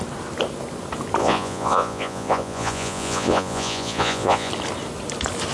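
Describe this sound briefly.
Close-miked eating and drinking mouth sounds: scattered short wet smacks and clicks of chewing and sucking on food and a plastic water bottle.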